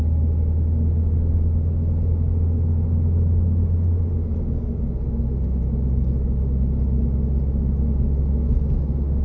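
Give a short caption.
Subaru WRX STI's turbocharged 2.0-litre flat-four and road noise heard from inside the cabin while driving in traffic.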